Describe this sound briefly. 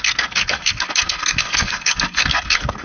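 Ratchet wrench clicking in a fast, even run of clicks as a rusted exhaust flange stud is backed out of the catalytic converter flange.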